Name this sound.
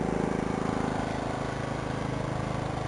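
engine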